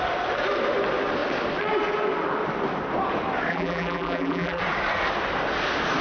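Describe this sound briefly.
Ice hockey play heard from on the ice: a continuous scrape of skates, sharp clacks of sticks and puck against the ice and boards, and a few distant players' shouts.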